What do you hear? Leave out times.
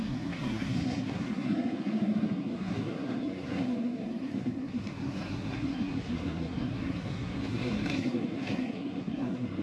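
1990 Corvette ZR-1's 5.7-litre LT5 32-valve V8 running through a Corsa exhaust, just started and idling steadily.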